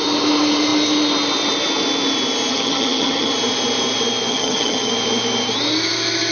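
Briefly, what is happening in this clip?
Cordless drill turning a hole saw slowly through the plastic wall of a fuel tank.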